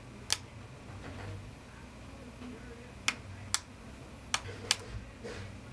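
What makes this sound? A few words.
clicks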